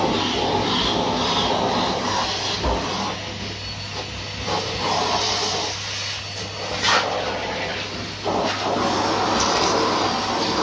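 Numatic Hetty cylinder vacuum cleaner running, with a steady motor hum. The suction rush dips and swells as the crevice tool is worked along the carpeted stair treads, and there is a brief sharp click about six and a half seconds in.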